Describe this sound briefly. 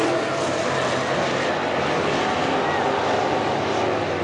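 A pack of crate dirt late model race cars running laps, their V8 engines overlapping in a loud, shifting drone that rises and falls as cars rev through the turns.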